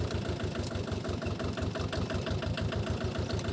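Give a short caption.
Diesel farm engine starting up.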